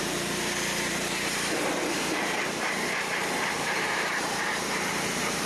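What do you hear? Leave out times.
Engine-driven pressure washer running steadily: the small engine's hum under the hiss of the high-pressure jet striking a semi truck's tanks and tyre.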